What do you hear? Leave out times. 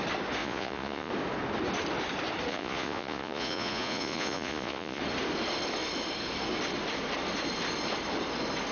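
Electric commuter trains running over the tracks below.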